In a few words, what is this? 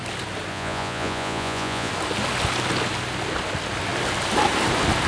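ambient noise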